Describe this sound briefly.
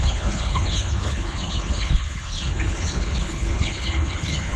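Short wavering bird calls, heard a few times over a steady low rumble.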